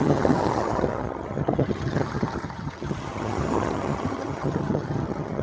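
Small sea waves breaking and washing over a pebble beach, the hiss of the surf swelling and ebbing twice. Wind buffets the microphone throughout.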